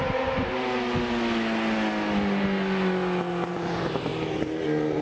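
Sport motorcycle engine running as the bike rides up, its pitch sliding steadily down over the first few seconds, with a shift to a higher note near the end.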